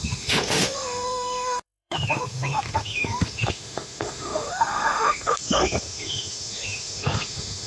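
Backyard chickens clucking, many short calls overlapping. There are two sharp knocks under a second in and a brief dropout about two seconds in.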